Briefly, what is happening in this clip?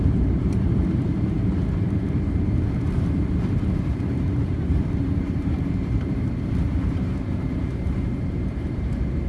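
Deep rumble heard from inside the cabin of a Boeing 787-8 jet rolling along the runway.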